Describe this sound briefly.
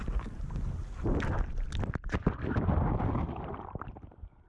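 Sea water splashing and churning close around an action camera as a swimmer goes into the sea, with crackles and a low rumble from the water and wind buffeting the microphone.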